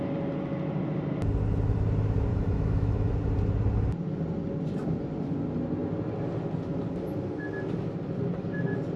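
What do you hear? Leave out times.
Route bus engine and road noise heard from inside the cabin while the bus is driving, a steady hum.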